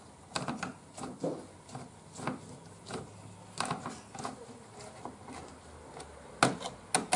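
Hand screwdriver turning screws into the metal back of a Bluetooth deadbolt lock, the screws being snugged only pinch-tight: light, irregular clicks and scrapes of the driver in the screw heads, with a few sharper knocks near the end.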